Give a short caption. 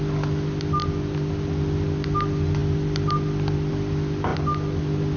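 Key tones of a basic keypad mobile phone: four short, high beeps with sharp key clicks as its buttons are pressed to step through the menu, over a faint steady hum.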